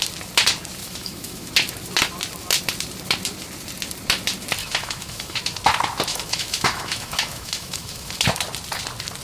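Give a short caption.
Wildfire burning through grass, reeds and brush, crackling with many irregular sharp pops and snaps.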